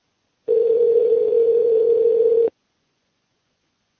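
Telephone ringback tone heard over the phone line: one steady ring tone lasting about two seconds, starting just under a second in, as the outgoing call rings at the other end.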